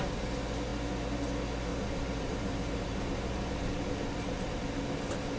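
Steady hum of the air fryer's fan running, with one light click of metal tongs against the steel basket about a third of half a second in.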